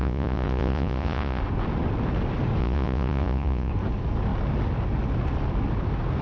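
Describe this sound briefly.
Steady, loud rush of wind buffeting the microphone of a road bike descending at high speed.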